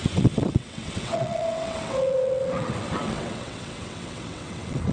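Kawasaki R68A subway car's door chime, two steady tones with the second lower than the first, followed by a long hiss of air from the train's pneumatic system as it readies to leave. A few knocks come shortly before the chime.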